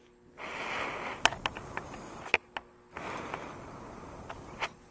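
Air blown by mouth through an open gas solenoid valve: two hissing blows of about two seconds each, with a short pause between and a few sharp clicks. The air passing through shows that the valve's second coil has opened.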